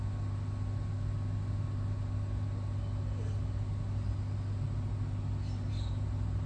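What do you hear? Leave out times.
Steady low vehicle hum.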